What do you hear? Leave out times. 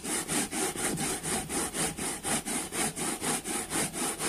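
Coconut flesh grated by hand on a flat metal grater.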